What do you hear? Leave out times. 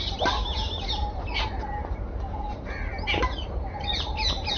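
Birds chirping in the surrounding trees.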